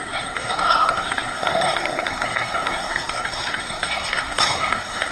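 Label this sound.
softball bat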